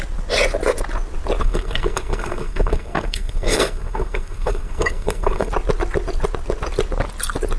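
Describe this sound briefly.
A person chewing and slurping instant noodles in spicy broth.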